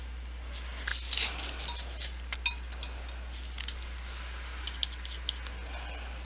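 Light clicks and clinks of paintbrushes and small tools handled on a glass-topped painting table, clustered about one to three seconds in, then a few scattered ticks.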